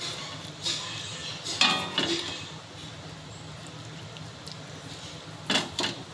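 Metal ladle clinking and scraping against a steel wok as hot soup is scooped out and poured into a bowl. There is a knock about half a second in, a cluster of clinks about one and a half seconds in, and two more near the end, over a steady low hum.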